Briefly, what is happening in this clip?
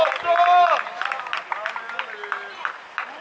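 A flock of birds calling at once, many short rising-and-falling calls overlapping.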